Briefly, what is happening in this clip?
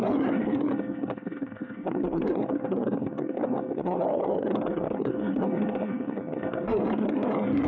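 Quad bike (ATV) engine revving hard as it struggles, bogged in the slope.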